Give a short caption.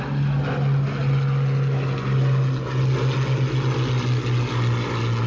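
Avro Lancaster's four Rolls-Royce Merlin V12 engines droning as it flies past.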